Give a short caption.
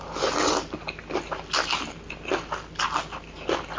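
A person chewing and crunching a seafood papaya salad close to the microphone: irregular crunchy bites and mouth clicks.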